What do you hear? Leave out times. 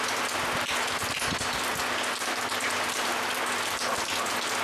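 Light rain falling steadily: an even soft hiss with scattered sharp ticks of individual drops landing close by.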